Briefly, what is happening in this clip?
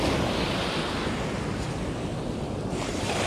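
Seawater splashing and rushing around a mouth-mounted action camera as a bodyboarder paddles out.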